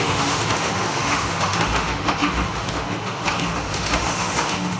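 HO scale model train coaches rolling past on the track: a steady rattling rumble of wheels with many small irregular clicks, over a low hum.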